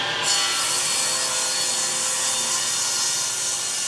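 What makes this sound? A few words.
table saw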